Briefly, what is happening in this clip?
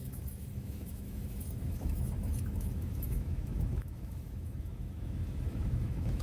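Steady rumble of a Honda CR-V driving along a rough gravel road, heard from inside the cabin. Tyre and road noise mix with the engine's low drone.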